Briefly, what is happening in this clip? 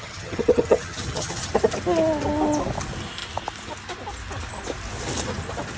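Domestic chickens clucking as they forage.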